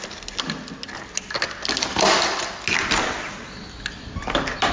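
A glass-paned balcony door being handled and opened: a string of clicks and knocks from the handle and latch, with a louder rush of noise about two seconds in as the door swings open.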